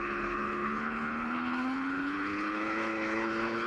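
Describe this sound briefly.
Onboard sound of a Yamaha R1 superbike's crossplane inline-four engine at race pace. The engine pitch climbs through quick upshifts.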